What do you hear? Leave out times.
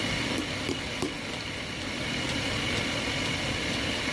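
Belt-driven wood lathe running with a steady hum while a bowl blank spins.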